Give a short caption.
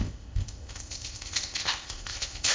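A plastic trading-card pack wrapper crinkling and tearing in short, irregular bursts as a pack of football cards is opened and the cards are handled.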